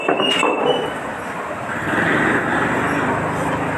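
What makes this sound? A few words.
tableware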